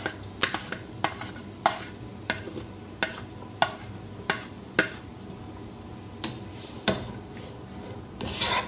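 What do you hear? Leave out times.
Spatula scraping chopped onions off a ceramic plate into a non-stick pot.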